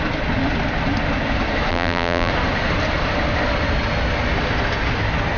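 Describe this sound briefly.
Diesel locomotive running past at shunting speed, its engine a steady rumble with a faint steady tone.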